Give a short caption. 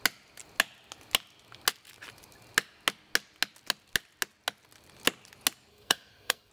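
Farson hatchet, a compact steel hatchet, chopping into a thick log.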